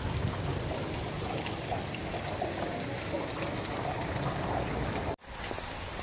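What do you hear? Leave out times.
Heavy rain falling on flooded dirt ground: a steady hiss with scattered splashes.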